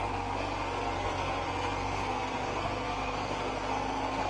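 A VW Type 2 bus's 1600 air-cooled flat-four engine idling steadily, running again after seven years laid up.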